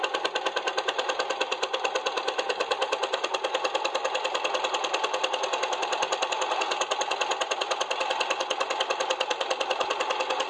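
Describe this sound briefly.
Lanz Bulldog tractor's single-cylinder two-stroke hot-bulb engine running with a fast, even knocking beat.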